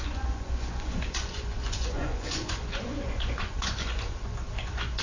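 Computer keyboard being typed on: scattered, irregular keystrokes over a low steady hum.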